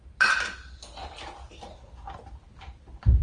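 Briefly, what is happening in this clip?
Kitchen items being handled on a counter.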